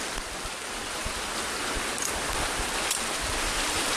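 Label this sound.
wind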